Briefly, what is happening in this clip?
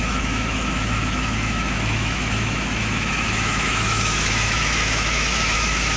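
A sewer jetting truck's engine and high-pressure water pump running steadily under pressure.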